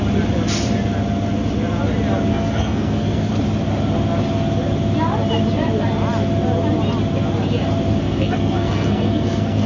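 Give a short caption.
Steady running rumble of a suburban electric multiple-unit train, heard from inside the coach.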